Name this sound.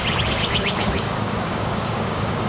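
bird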